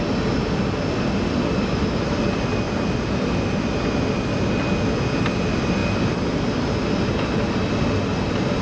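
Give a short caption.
Boeing 737-200's Pratt & Whitney JT8D low-bypass turbofan heard from the cabin, running steadily at approach thrust with a whine.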